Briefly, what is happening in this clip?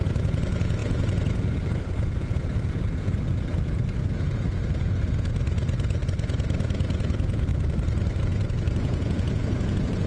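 Harley-Davidson Shovelhead air-cooled V-twin running steadily as the motorcycle is ridden at an even road speed, with no revving or gear changes.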